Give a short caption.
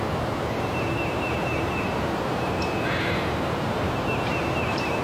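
Spring forest ambience.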